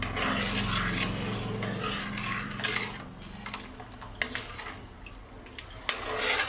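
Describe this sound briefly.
Steel spoon stirring and scraping around a metal wok (karai) of milk, metal rubbing on metal, as the milk is stirred and boiled down into khir.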